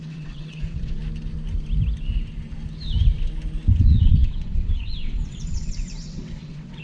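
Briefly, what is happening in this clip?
Birds chirping and singing over the steady hum of a boat's trolling motor.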